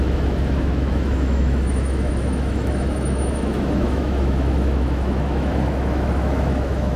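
Loud, steady outdoor noise with a heavy low rumble.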